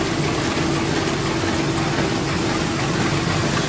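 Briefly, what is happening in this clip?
High-speed envelope inserting and folding machine running: a steady hum under a dense, rapid clatter of clicks from its feeding and folding mechanisms.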